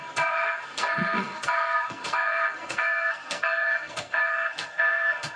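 Greeting-card recordable sound chip in a 3D-printed toy robot playing a recorded alarm sound through its small speaker: a repeating beep, about one and a half a second, each with a click at its start. It is the light-triggered hit effect, set off by a flashlight beam on the robot's photo-sensor target.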